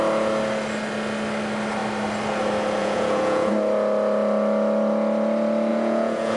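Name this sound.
car engine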